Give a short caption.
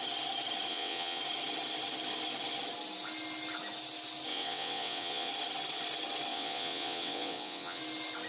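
CNC-converted Grizzly G0602 metal lathe turning a pulley blank, with the cutting tool shearing off stringy chips over the running spindle.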